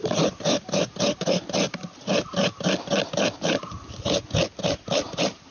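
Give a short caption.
Half a coconut scraped by hand against the serrated metal blade of a traditional coconut grater.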